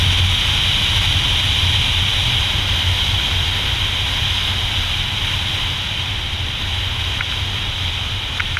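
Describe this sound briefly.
Motorcycle engine running steadily as the bike is ridden along a road.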